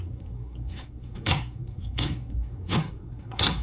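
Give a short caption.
Slime being stretched, squeezed and folded by hand, making irregular sharp sticky pops and crackles as air pockets burst.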